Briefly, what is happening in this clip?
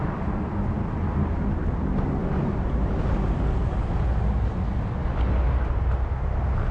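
Steady low rumble of wind and wheel noise while riding an electric kick scooter over pavement.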